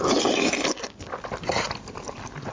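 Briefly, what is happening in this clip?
Wooden spoon stirring rice into a thick, saucy jjamppong jjageuli (spicy seafood noodle stew) in a metal pot: wet squelching with many small clicks of spoons against the pot.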